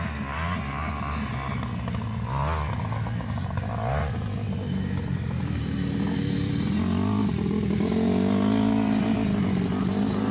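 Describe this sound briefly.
Dirt bike engine running loudly, its revs rising and falling.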